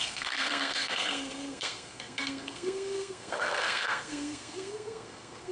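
Plastic Tinkertoy pieces clicking and rattling as they are handled and set down, in two louder bursts about half a second in and about three and a half seconds in. Throughout, someone hums a tune, stepping between notes.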